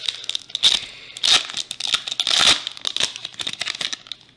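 Foil wrapper of a Topps Opening Day baseball card pack crinkling and tearing open, with louder rips about one and a half and two and a half seconds in. It dies away near the end.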